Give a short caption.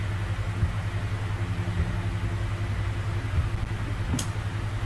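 A steady low machine hum with a fast pulsing rumble, and a few faint short clicks.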